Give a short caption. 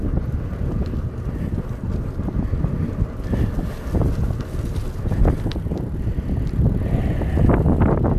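Wind buffeting the microphone of a handlebar-mounted camera on a moving bicycle, a steady rumble.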